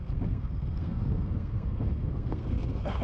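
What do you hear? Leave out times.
Wind buffeting an action camera's microphone while a mountain bike rides down a gravel track, with a steady rumble and frequent short rattles and crunches from the tyres and bike over the stones.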